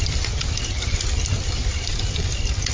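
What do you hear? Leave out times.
Bonfire crackling and popping over a steady low rumble of flames.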